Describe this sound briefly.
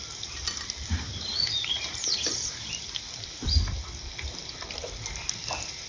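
Breaded vegetable-and-meat balls deep-frying in a pot of oil: a steady sizzling hiss.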